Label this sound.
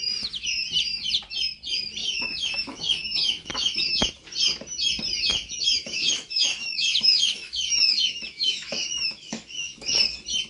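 chick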